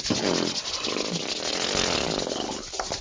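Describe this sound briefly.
Fast, aggressive ASMR hand sounds.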